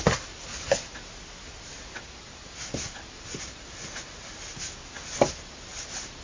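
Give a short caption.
Cats bumping and shifting against a cardboard box.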